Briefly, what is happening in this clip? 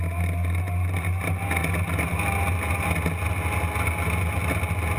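Dirt-track race car engine heard from inside the cockpit, running steadily at low speed while the car rolls through the pits.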